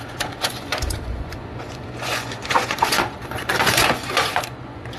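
Aluminum foil crinkling and rustling in irregular crackles as a foil-wrapped brisket is opened and handled, busiest from about two seconds in.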